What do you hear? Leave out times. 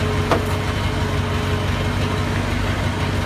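1989 Ford E-350 van's engine idling with a steady, even hum.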